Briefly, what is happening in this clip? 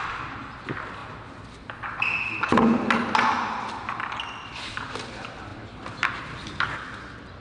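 Sharp clicks and knocks from hands-on work on a wet epoxy floor.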